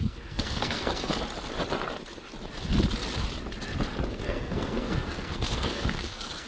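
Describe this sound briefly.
Mountain bike riding fast down a dirt trail: tyres rolling over rough ground and the bike knocking and rattling over bumps, with wind on the microphone.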